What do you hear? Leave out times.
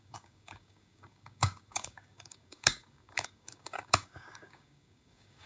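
Small plastic Paw Patrol toy pieces clicking and knocking as the Marshal figure and a toy vehicle are handled and pressed together on a tabletop: a scatter of short sharp clicks.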